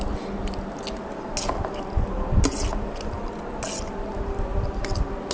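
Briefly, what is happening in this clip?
Close-up eating sounds of chow mein noodles being eaten fast: wet slurps and chewing, with forks clicking and scraping on the plates. A steady low hum runs underneath.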